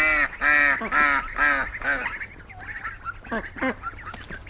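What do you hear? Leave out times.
A duck calling.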